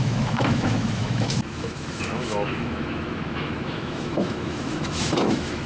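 A boat's engine idling, with a couple of knocks as someone steps aboard the hull. About one and a half seconds in, the engine hum drops away. Near the end there is a brief vocal exclamation.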